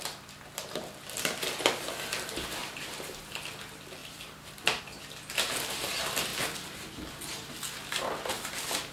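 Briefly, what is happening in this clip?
Plastic packaging wrap crinkling and rustling in irregular spells as it is peeled off a soundbar.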